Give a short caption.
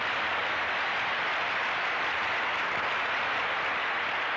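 A large audience applauding.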